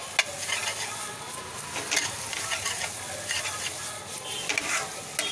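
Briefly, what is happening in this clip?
Egg bhurji sizzling in a shallow black metal pan while a flat metal spatula stirs and scrapes it.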